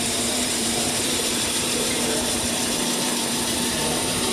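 CNC metal spinning machine running steadily as it forms an antenna housing on the mandrel: an even machine hum with a constant low tone over hiss.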